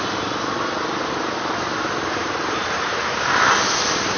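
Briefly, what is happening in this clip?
Diesel locomotive hauling a long container freight train approaching, its engine and wheels making a steady rumble.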